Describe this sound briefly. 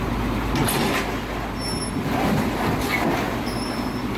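Mini excavator's engine running steadily while its demolition grapple handles debris over a truck bed.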